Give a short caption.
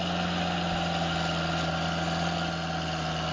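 A UAZ off-roader's engine running hard under load as it pulls through deep swamp mud.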